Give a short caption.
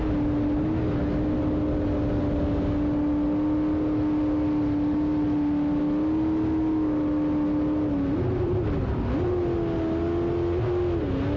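Race jet boat's engine running hard under way, heard onboard over the rush of water and wind: a steady, loud, high engine note.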